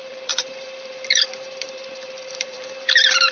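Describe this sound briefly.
Spoon stirring cheese into cooked macaroni in the Instant Pot's stainless steel inner pot: short squeaky scrapes against the pot, three of them, with two sharp knocks in between. A faint steady hum runs underneath.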